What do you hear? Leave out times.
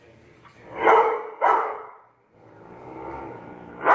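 Siberian husky barking.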